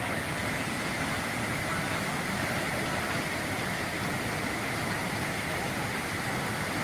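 A large waterfall in full flood: a steady, unbroken rush of falling water.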